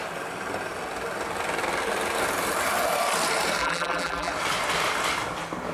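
Model train running on the layout track, its motor and wheels growing louder to a peak about three seconds in and then fading. A few short clicks come about four and a half seconds in.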